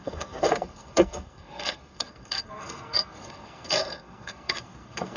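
Gloved hands pressing and settling coarse potting grit around a succulent in a ceramic pot: a run of irregular short clicks and scrapes.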